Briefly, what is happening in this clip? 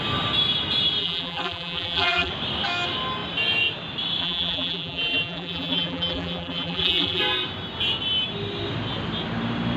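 Dense road traffic of buses, cars, CNG auto-rickshaws and motorcycles: engines running under many short horn honks, often several at once.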